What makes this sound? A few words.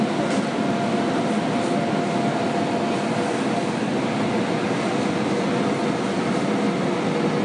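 train interior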